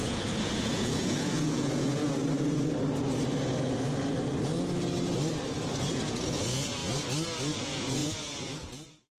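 Many enduro motorcycle engines revving together on a race start line, a dense mass of engine notes rising and falling against each other. It cuts off suddenly near the end.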